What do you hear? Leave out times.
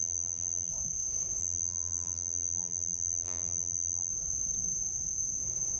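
Steady high-pitched drone of insects.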